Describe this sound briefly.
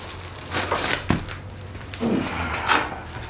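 Thunks, knocks and scraping as a cast-iron Ford 260 V8, freed from the car, is shifted by hand on its wooden cradle, with a few sharp knocks spread through, over a steady low hum.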